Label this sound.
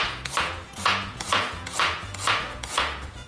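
knife chopping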